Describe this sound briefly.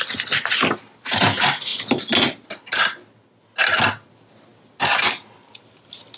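Sheets of cardstock and patterned paper shuffled and slid over a self-healing cutting mat, with the clatter of a steel ruler being picked up and laid down.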